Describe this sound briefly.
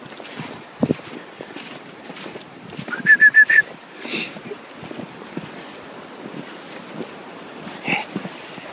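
Footsteps crunching in snow: scattered soft crunches.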